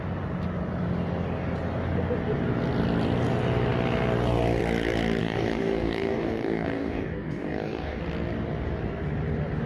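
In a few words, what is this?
vehicle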